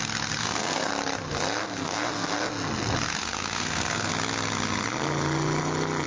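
Demolition-derby pickup truck engine revving hard, its pitch surging up and down several times in quick succession, then held at high revs twice near the end, over a steady rushing noise.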